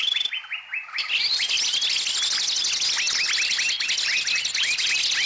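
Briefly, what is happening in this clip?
Bird-trapping lure recording of many small songbirds calling at once in a noisy commotion: dense, rapid, high chirps and whistled notes packed together.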